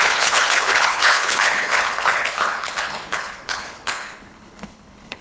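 Audience applauding, many hands clapping, thinning out to a few last separate claps about three and a half seconds in before stopping.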